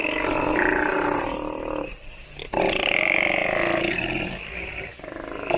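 Steller sea lion pup calling: a long, pitched, bawling call, a second long call starting about two and a half seconds in, and a short call near the end.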